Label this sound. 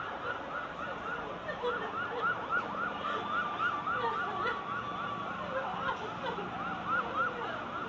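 siren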